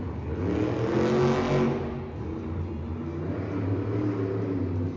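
Megalodon monster truck's supercharged V8 revving hard, loudest about one and a half seconds in, then running on at a steadier, lower pitch as it drives across the arena floor.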